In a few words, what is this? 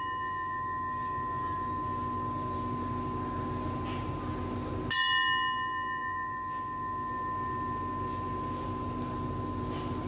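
station bell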